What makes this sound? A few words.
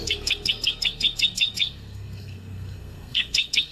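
prinia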